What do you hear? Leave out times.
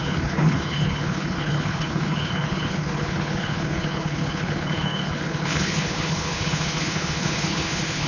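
Truck-mounted Novarini Supermidicar waste compactor body tipping to unload.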